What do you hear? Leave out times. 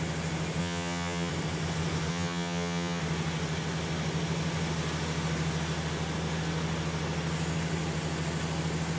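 Sawmill machinery running steadily.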